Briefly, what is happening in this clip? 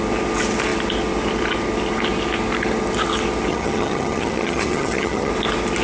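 A person chewing and biting into crinkle-cut french fries: faint, scattered soft crunches and mouth clicks. A steady hum runs underneath.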